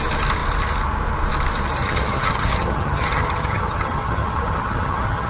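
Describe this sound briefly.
Steady road noise of a car cruising at highway speed, heard from inside the cabin: engine and tyre rumble.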